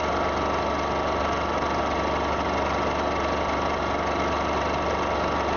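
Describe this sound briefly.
A steady, unchanging hum with hiss, like a running machine.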